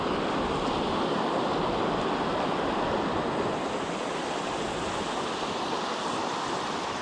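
Shallow river running over a stony bed in small rapids: a steady rush of flowing water.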